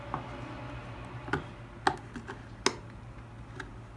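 Light metal clicks and taps from the chain-brake lever linkage and brake band of a Husqvarna 236e clutch cover being fitted by hand over a pin: a handful of short clicks, the two sharpest around the middle.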